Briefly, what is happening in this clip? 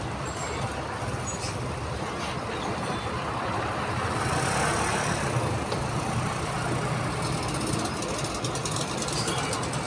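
Engine of a FAW modern-jeepney minibus running steadily as it pulls in close by, over passing road traffic.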